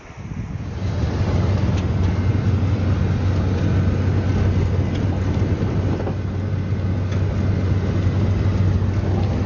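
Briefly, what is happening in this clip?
Camper van driving on a gravel road, heard from inside the cab.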